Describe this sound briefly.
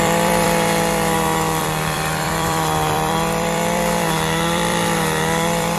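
Gas-powered string trimmer (weed eater) engine running at high speed, with its pitch sagging briefly a few times.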